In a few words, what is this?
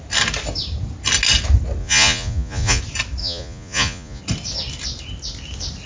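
garden tool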